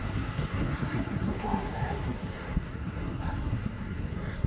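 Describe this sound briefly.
NJ Transit double-deck Multilevel commuter train approaching and running past on the electrified line.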